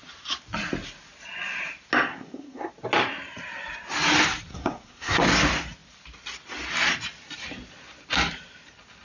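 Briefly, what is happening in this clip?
Hand carving tools cutting and paring a wooden relief panel: many short, irregular scraping cuts with a few longer strokes.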